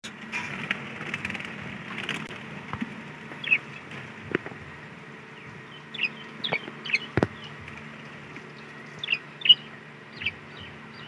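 Budgerigars chirping: short high chirps, some sliding down in pitch, in scattered clusters from about three seconds in. A few sharp knocks cut in, the loudest about seven seconds in, with a brief loud noise just after the start and a steady low hum underneath.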